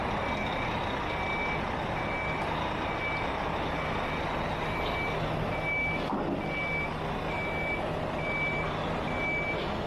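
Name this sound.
reversing alarm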